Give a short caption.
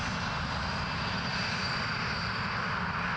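Panavia Tornado's twin Turbo-Union RB199 turbofan engines running as the jet taxis, a steady loud jet rumble with a high turbine whine on top.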